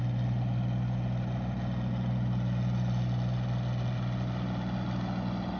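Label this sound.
tractor engine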